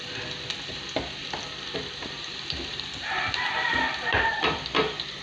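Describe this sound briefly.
Sliced onions and garlic sautéing in hot oil in a frying pan, sizzling steadily, with irregular sharp clacks of a wooden spatula stirring against the pan.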